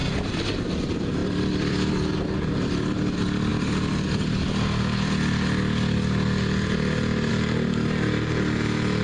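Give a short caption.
Street stock pickup truck's engine pulling under load through a mud bog pit.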